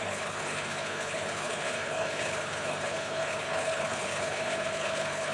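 Steady electrical machine hum with several fixed tones, running evenly. About five seconds in, a brief pitched squeak rises over it.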